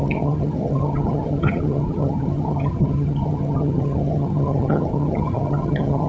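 Eating sounds of someone chewing and picking up rice by hand from a plate: soft wet mouth sounds and a few sharp clicks one to two seconds apart, over a steady low background hiss.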